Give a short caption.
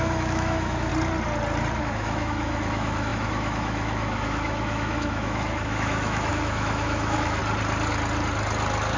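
Farmtrac diesel tractor engine running steadily under load, heard close from the driver's seat while it drags a plank leveller through loose soil.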